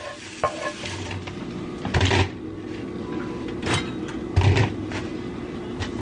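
Eggs sizzling in a frying pan while a utensil stirs and scrapes them against the pan, with two louder scrapes about two and four and a half seconds in.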